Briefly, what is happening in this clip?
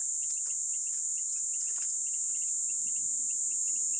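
Insects droning in a loud, steady high-pitched chorus, with scattered short bird chirps.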